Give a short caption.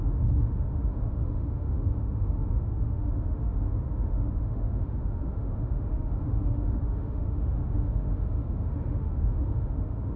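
Steady low rumble of a car driving, heard from inside the cabin.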